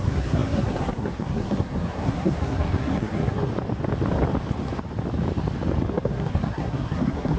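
Wind buffeting the microphone of a phone held at a car window while driving, a loud gusty rumble with road noise underneath.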